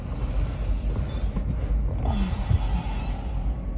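Steady low rumble in a parked car's cabin, with a faint short vocal sound a little past halfway through.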